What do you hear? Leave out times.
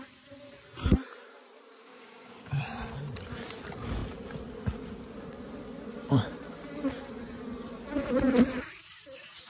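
Swarm of wild honeybees buzzing steadily. A few sharp knocks break through.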